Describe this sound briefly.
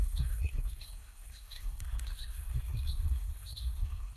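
Outdoor ambience.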